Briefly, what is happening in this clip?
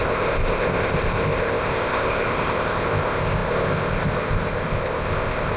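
Wind rushing over the microphone of a camera on a moving bicycle, a steady roar-like hiss with irregular low buffets, mixed with the tyres rolling over the road.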